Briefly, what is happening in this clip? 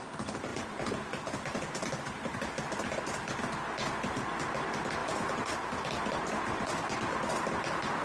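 Typing on a computer keyboard.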